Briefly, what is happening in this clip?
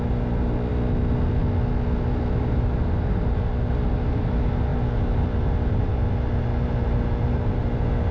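A scooter's motor running steadily along the road, with wind rumbling on the microphone.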